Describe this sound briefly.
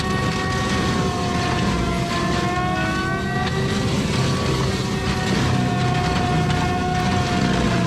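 ASV RT-120F compact track loader running a Prinoth M450s forestry mulcher, heard from the operator's seat.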